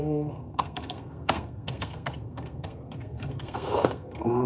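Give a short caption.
Typing on a computer keyboard, in quick irregular clicks, as a sale is rung up at a service counter.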